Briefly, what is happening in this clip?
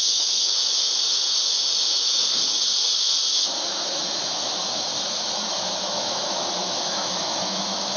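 Steady, shrill chorus of insects, an unbroken high hiss that shifts abruptly in loudness a few times.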